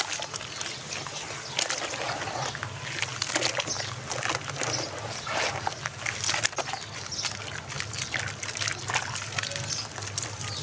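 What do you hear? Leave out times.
Wet sand-cement clumps squeezed and crumbled by hand in a tub of foamy water: sloshing and splashing with many small crackles and pops.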